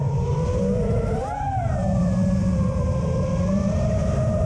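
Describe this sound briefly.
Brushless motors and propellers of a 5-inch FPV quadcopter whining in flight, heard from its onboard camera.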